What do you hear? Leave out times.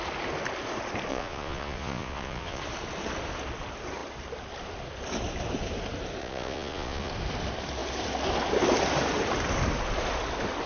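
Sea waves washing over a rocky boulder shore while strong wind buffets the microphone with a low rumble.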